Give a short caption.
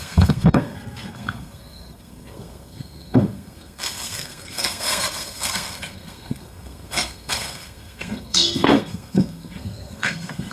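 Hands working balls of dough on a floured wooden board: stretches of soft rubbing and patting, with scattered knocks on the wood.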